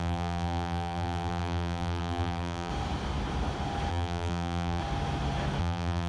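Steady ventilation noise of a large air-conditioned hall: an even rush with a constant low hum and a fainter higher tone, unchanging throughout.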